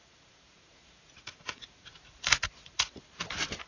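Light clicks and small metallic rattles from a screwdriver and small laptop parts being handled and set down, in a few quick clusters starting about a second in.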